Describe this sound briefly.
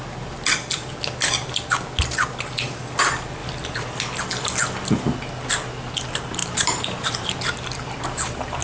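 A child chewing and smacking a mouthful of rice and side dishes close to a clip-on microphone, heard as many short, irregular wet clicks. A metal spoon and chopsticks tap against the rice bowl now and then.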